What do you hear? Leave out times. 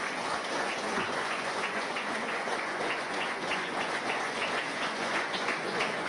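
Audience applauding: a steady round of many hands clapping that starts all at once and keeps going.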